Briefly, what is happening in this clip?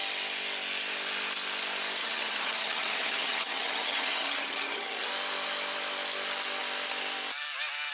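Small petrol lawn mower engine (Sabo) running steadily at constant speed as it drives the homemade remote-controlled mower.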